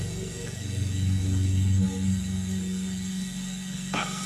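A low, steady hum with overtones, with a single short tick about four seconds in as the 3D-printed plaque pattern is pried free of the Petrobond sand mold.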